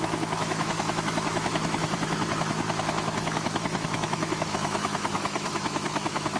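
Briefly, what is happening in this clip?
Helicopter running, with a steady rapid rotor chop over a constant engine hum.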